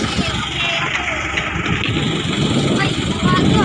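Outrigger boat's engine running steadily, with people's voices over it.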